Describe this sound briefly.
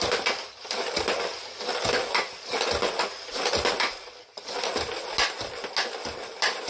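A hockey stick blade, a CCM Ribcor Trigger 4 Pro, taps a green training puck back and forth across plastic dryland tiles, with the puck scraping along the tiles between hits.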